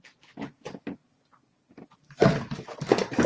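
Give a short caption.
Hockey card boxes and pack wrappers being handled and torn open: irregular clusters of rustling, crinkling and tearing with short silent pauses between them.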